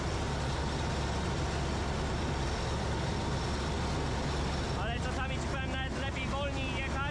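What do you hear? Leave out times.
Massey Ferguson 86 combine harvester running steadily under load while harvesting, heard from inside its cab: a constant loud, deep engine and machinery drone that never changes over the whole stretch.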